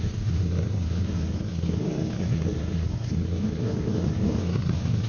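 Motor vehicle engine running close by: a steady low hum that stays loud throughout.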